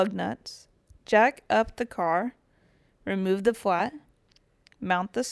Speech > Solo speech
How to Change a Tire
A fast, practical guide to changing a car tire safely. Good for driving courses, safety demos, or automotive tutorials. Script: "First, pull over safely. Turn on hazard lights. Loosen lug nuts, jack up the car, remove the flat, mount the spare, tighten nuts in a star pattern. Drive safe!"
HowTo, ChangeATire, SafetyFirst, CarTips, PublicService, AutoSkills, LifeHacks